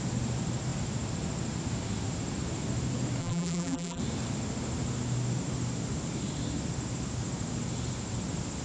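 Woodland ambience dominated by a steady, high-pitched insect trill, over an even hiss and a low rumble.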